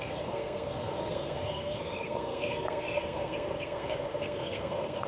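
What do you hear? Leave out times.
Meadow insects stridulating.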